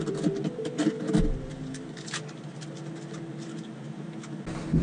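Small plastic tackle box and its contents clattering as hooks, jig heads and baits are handled and set into its compartments: a run of small sharp clicks and rattles, with a dull thump near the end.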